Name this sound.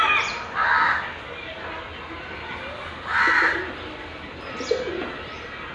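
crow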